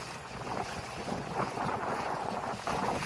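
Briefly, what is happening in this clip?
Wind buffeting the microphone over the rush of water from a boat under way, rising and falling in gusts.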